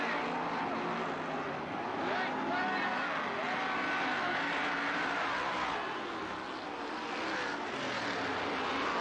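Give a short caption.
Several winged dirt-track sprint car engines racing at once, their pitch rising and falling continuously as the cars accelerate down the straights and lift through the turns.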